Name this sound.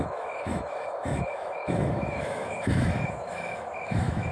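cricket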